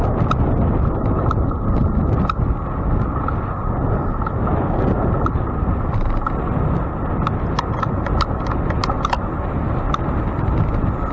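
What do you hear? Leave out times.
Wind buffeting the microphone of a bike-mounted camera while riding, a loud steady rumble, with scattered sharp clicks and knocks from the ride over the pavement.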